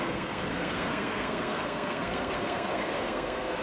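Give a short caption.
Jet engines of a Boeing 737-800 airliner at takeoff power as it rolls and lifts off the runway, a loud, even rush of engine noise.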